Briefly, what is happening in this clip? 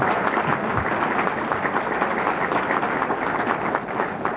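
Audience applauding: a roomful of people clapping at a steady level throughout.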